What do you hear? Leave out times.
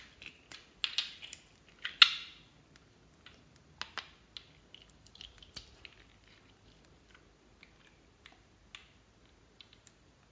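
Clear slime squelching and crackling as two doll-shaped bottles are pressed and worked into it in a glass bowl, with irregular sharp clicks and pops.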